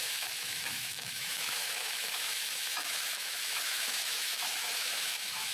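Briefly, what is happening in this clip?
Strips of ham frying in a hot cast-iron griddle pan.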